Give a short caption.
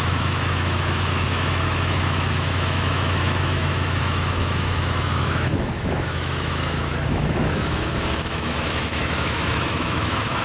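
Steady low engine drone and road noise from a motorcycle riding close behind a Scania 380-engined double-decker bus climbing a hill, the bus engine rumbling loudly.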